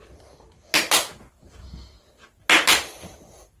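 Hand claps, two in quick succession, about a second in and again near three seconds in.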